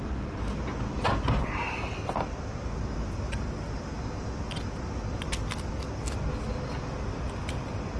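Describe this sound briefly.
Kitchen handling sounds over a steady low rumble.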